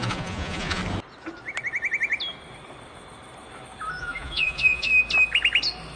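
A low rumble with faint ticks cuts off abruptly after about a second and a half, giving way to songbirds singing: a quick run of about six repeated chirps, then a series of loud, downward-sliding whistled notes about four and a half seconds in.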